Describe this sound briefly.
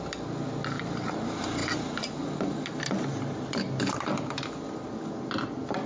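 Screwdriver and small metal parts clicking, tapping and scraping against the hard plastic housing of an old hair clipper as it is taken apart.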